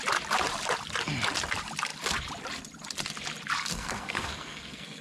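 Water sloshing and gurgling against the hull of a small fishing boat, with irregular sharp clicks and knocks throughout.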